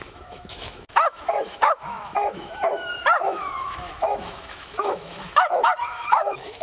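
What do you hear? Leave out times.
Feist squirrel dogs barking treed.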